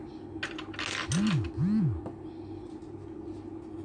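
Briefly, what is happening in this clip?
Colored pencil shading on paper, faint over a steady low hum.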